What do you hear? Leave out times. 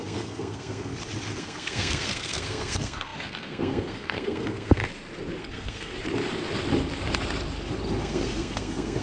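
Gusty wind buffeting the microphone.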